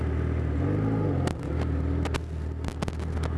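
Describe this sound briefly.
Kawasaki Z1000's inline-four engine running loud at a steady engine speed through a 4-into-1 straight-pipe exhaust.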